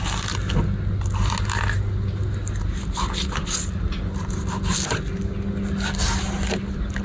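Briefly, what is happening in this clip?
Fillet knife slicing a flounder fillet off along the backbone, with irregular short crunches and scrapes as the blade cuts over the bones, over a steady low hum.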